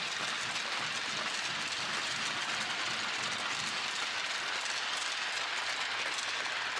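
Crowd applauding, a dense steady clapping that dies away near the end.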